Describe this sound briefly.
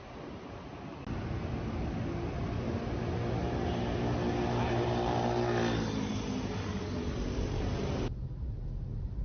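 City street traffic, with one vehicle's engine rising in pitch as it accelerates past.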